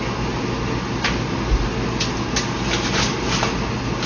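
Steady low mechanical hum, like a fan or appliance motor, with a few light clicks and knocks of things being handled and one dull thump a little under two seconds in.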